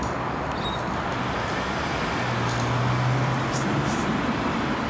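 Steady road traffic noise, with a vehicle's low engine hum growing louder for a second or two in the middle.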